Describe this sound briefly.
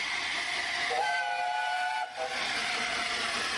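Steam locomotive 60163 Tornado, a Peppercorn A1 Pacific, working with a steady hiss of steam.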